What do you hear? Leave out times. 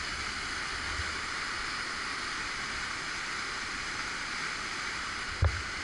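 Whitewater rushing and churning steadily around a kayak held in a hole below a drop.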